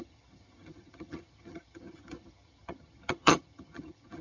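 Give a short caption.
Scattered small metal clicks, clinks and light rattles of cable lugs, nuts and wires being handled at battery terminals.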